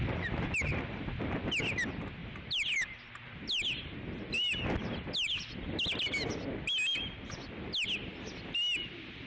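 Ospreys giving alert calls: about a dozen short, sharp, falling whistles, roughly one a second, over steady wind noise on the microphone. The calls signal alarm at something flying overhead.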